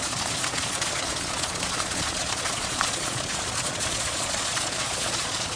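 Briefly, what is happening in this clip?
Arcing jets of a water fountain splashing steadily into a shallow tiled pool, a constant splashing hiss.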